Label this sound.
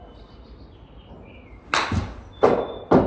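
golf club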